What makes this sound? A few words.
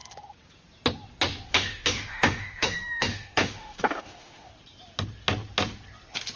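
wood chopping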